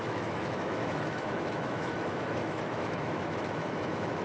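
Boeing 737-800's CFM56-7B jet engines running at low thrust, heard from inside the passenger cabin as a steady rush with a faint high whine while the airliner rolls slowly on the ground.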